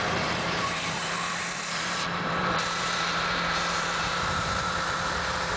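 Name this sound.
car interior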